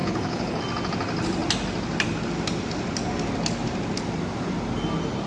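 Steady hum of workshop machinery beside a collaborative welding robot, with a run of six sharp clicks, about two a second, in the middle.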